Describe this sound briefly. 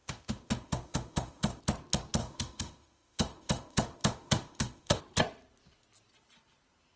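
Kitchen knife sawing through a fresh corn cob on a wooden cutting board.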